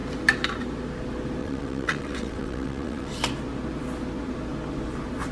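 Steady background hum with a faint thin tone, broken by a few light clicks and rustles of craft materials being handled.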